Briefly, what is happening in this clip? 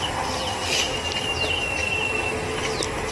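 Steady outdoor background hiss and hum, with a few short high chirps and scattered faint clicks and taps.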